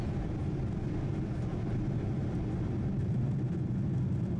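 Steady low drone inside the cabin of a Boeing 747-8 in flight: engine and airflow noise, heard from a window seat over the wing near its GEnx-2B67 turbofans.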